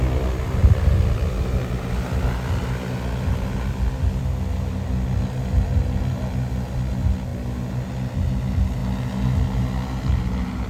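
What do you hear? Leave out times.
DJI Agras T10 agricultural spraying drone in flight: the steady hum of its four propellers.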